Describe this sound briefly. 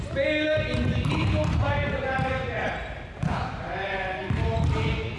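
Volleyballs struck by hand and bouncing on a sports hall floor, a string of short sharp hits through the whole stretch, with young players calling out and chattering. It all echoes in a large hall.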